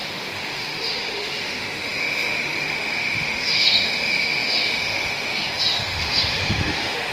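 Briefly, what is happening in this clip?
Small birds chirping outside, a string of short high chirps that slide downward, coming irregularly over a faint background hum.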